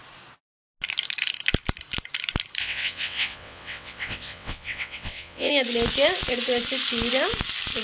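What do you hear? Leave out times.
Hot oil in a pan crackling and popping.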